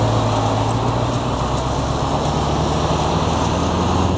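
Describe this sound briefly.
Scania R500 V8 diesel truck engine heard from inside the cab while driving, over road noise. The engine note climbs in pitch and drops back several times, with a faint high whistle that rises and falls.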